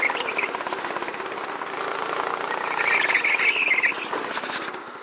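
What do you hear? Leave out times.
Go-kart's small petrol engine running hard with a fast, rattling pulse.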